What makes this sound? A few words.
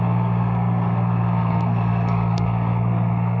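tractor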